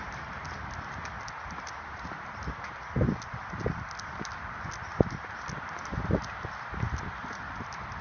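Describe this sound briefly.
Footsteps on a tarmac lane, walking steadily, under steady wind rushing over the phone's microphone.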